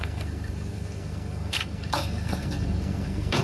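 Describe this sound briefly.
Claw hammer striking a wooden frame to knock it apart: a handful of sharp, irregular knocks.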